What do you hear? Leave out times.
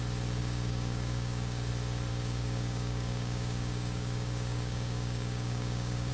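Steady electrical mains hum, a low buzz with a row of higher even tones above it, unchanging throughout.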